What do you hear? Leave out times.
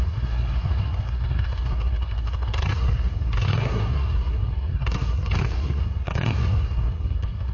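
2019 Indian Springfield Dark Horse's Thunder Stroke 111 V-twin idling through a Rinehart aftermarket exhaust.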